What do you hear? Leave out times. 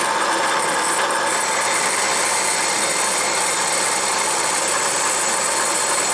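Delta drill press running as a 5/16-inch twist drill cuts into a cast iron casting, a steady motor hum with an even cutting noise.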